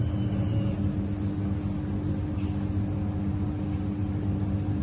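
Sugarcane juice vending machine's motor running with a steady, even hum.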